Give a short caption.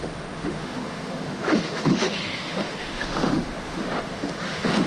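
Small waves slapping irregularly against the side of a small boat, with wind on the microphone.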